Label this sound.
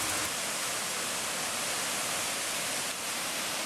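engine, river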